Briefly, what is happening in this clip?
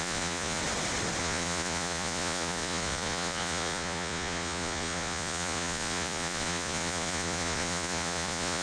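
Ocean surf on a beach: a steady, loud rush of breaking waves that swells gently now and then.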